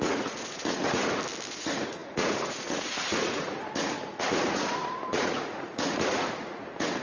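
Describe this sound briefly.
A 61-shot F4 firework battery of 25–30 mm shots firing without a break.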